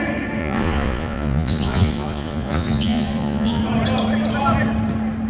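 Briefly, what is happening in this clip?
A basketball bouncing on a hardwood gym floor, with short high sneaker squeaks and players' and spectators' voices echoing around the hall over a steady low hum.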